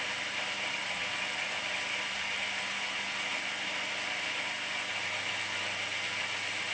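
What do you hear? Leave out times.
Milling machine running, its cutter boring holes into an aluminium plate: a steady mechanical cutting noise.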